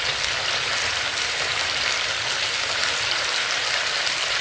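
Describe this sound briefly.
Breaded steaks frying in hot oil in a frying pan.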